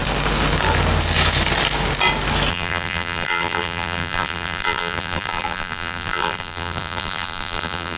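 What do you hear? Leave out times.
Shredded potato frying in a pan of hot fat: a steady sizzle with frequent sharp pops and crackles.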